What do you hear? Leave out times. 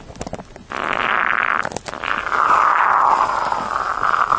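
Shaving cream foam squished close to the microphone, with soft squelches and fine crackling pops.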